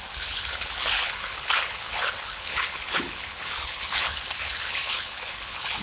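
Minced beef and diced onions sizzling faintly in a nonstick frying pan while a silicone spatula stirs them, with soft, irregular stirring strokes.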